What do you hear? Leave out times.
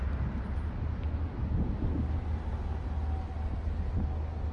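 Road traffic noise from cars on a city street, under a loud, steady low rumble.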